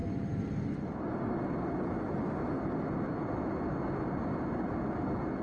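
Steady jet engine and airflow noise inside a Boeing 787-8 cabin in cruise, heard from a window seat beside the engine. It grows a little fuller about half a second in and cuts out for an instant near the end.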